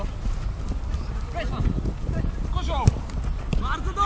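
Soccer players shouting to each other during open play, short calls a couple of times and again near the end, over scattered thuds of running feet and the ball on artificial turf.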